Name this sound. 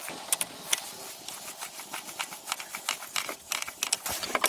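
hand tools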